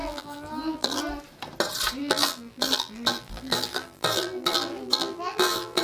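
A metal fork scraping and clinking against a metal plate as cooked goat-head meat is pushed off it into a pot of broth. There are many quick scrapes and taps from about half a second in.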